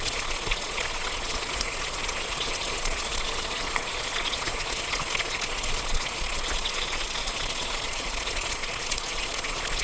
Ridge Rd, Dahlonega, GA, USA - Water Boiling in a Pot
On a Monday morning, water boils in a small pot on the stove, waiting for quick oats to be poured in. It was quiet in the apartment that day, everyone either still asleep or at class, and the water boiling could be heard on the other side of the apartment.
17 February 2020, 09:50